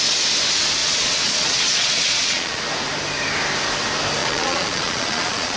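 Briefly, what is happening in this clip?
Steady running noise of machine-shop equipment with a low hum.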